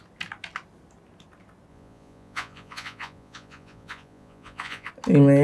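Typing on a computer keyboard: sharp key clicks in short, irregular runs with gaps between them. A brief spoken word comes near the end.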